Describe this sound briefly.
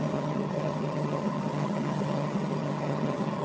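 Steady rush of airflow around the canopy of a Schempp-Hirth Duo Discus two-seat glider, heard inside the cockpit as it comes in low to land.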